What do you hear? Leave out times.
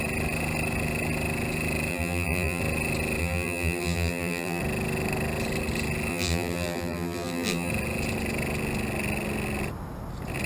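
Radio-controlled canoe's small electric drive motor running at a steady speed, a buzzing hum.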